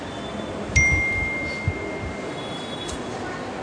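A single struck ringing tone, like a small chime or bell, about a second in. It rings on one steady pitch for about two seconds as it fades, over a low background hum.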